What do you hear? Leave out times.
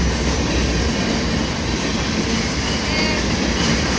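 Freight train rolling past: a steady rumble of wheels on rail.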